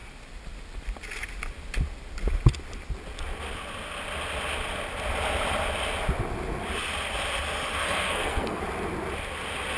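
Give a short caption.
Snowboard sliding through soft snow.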